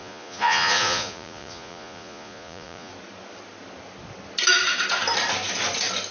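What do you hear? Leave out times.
Steel utensils and bowls clinking and clattering against each other and the stainless steel sink as they are hand-washed: a few sharp clinks.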